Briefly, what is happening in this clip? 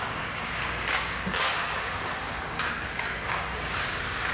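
Ice hockey skates scraping and carving the ice, with several sharp clacks of sticks on the puck.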